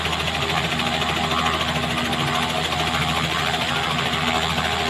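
Robinson R66 turbine helicopter running on the ground, its main rotor turning: a steady engine sound with an even, rapid beat from the rotor.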